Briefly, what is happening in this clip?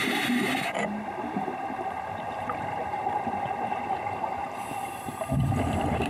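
Scuba diver breathing through a regulator underwater.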